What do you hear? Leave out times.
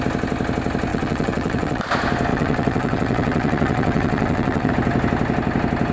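An engine running steadily at a constant speed.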